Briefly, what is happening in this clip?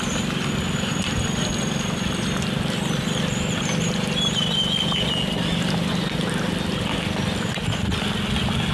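A few sharp clinks of a metal spoon against a metal cooking pot, over a steady low rumble, with a few faint bird chirps.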